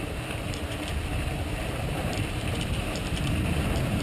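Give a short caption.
Santa Cruz Tallboy LT mountain bike rolling along a packed-dirt trail.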